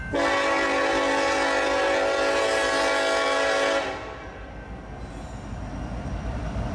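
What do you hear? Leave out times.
Freight locomotive air horn sounding two blasts.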